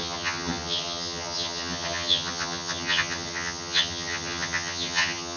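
Kittens eating at close range: faint, irregular clicks and ticks of licking and chewing wet cat food and dry kibble. Small birds chirp in the background.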